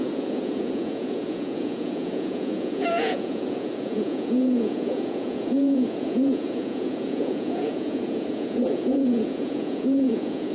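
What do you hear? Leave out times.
Great horned owls hooting: short runs of deep hoots in two clusters.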